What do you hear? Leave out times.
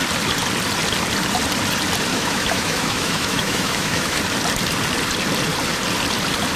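Mountain waterfall cascading over rock: a steady, unbroken rush of falling water, heavy in hiss.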